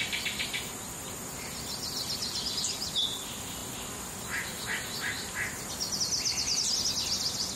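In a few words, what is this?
songbird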